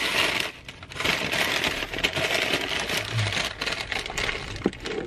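Brown paper bag and white paper sandwich wrapper crinkling and rustling as they are handled, pausing briefly about half a second in.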